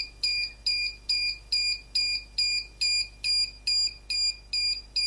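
Arduino battery-capacity tester's small speaker beeping a high tone over and over, a little over two short beeps a second. It is the signal that both batteries have finished discharging.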